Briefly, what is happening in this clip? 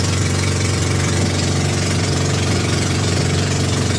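Pump-boat engine running steadily and loudly as the outrigger boat moves along the river.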